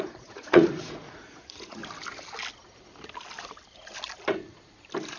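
Wooden oars of a small rowing boat being worked stroke after stroke: a knock at the oar pivots and a swish of the blades through the water about once a second, the loudest stroke about half a second in.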